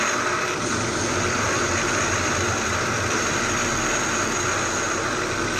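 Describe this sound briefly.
Bench drill press running with a conical cutter cutting into an aluminium piston held against it by hand: a steady machining whine with a high screech that comes and goes as the cutter bites, and a few brief dips where it eases off. The piston is being relieved so the connecting rod of a big-bore kit can pass.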